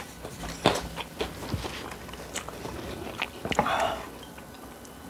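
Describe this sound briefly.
Close-miked eating sounds: crisp crunching and chewing of spicy kimchi and cold noodles, with a few longer, louder mouth sounds.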